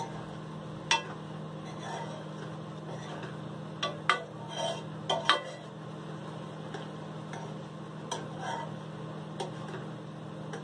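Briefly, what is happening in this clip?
A metal spatula stirring and tossing vermicelli in a non-stick kadai.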